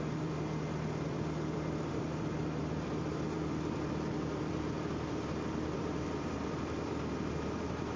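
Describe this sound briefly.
Diesel engine of a Bomag BW 211 D single-drum roller running steadily as the roller climbs the ramps onto a low-loader trailer.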